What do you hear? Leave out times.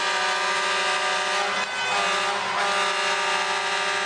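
Arena goal horn sounding one long, steady blast with many overtones, signalling that a goal has just been scored.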